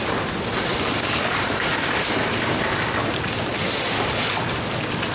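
Steady hiss of lecture-hall room tone, with a brief soft hiss about three and a half seconds in.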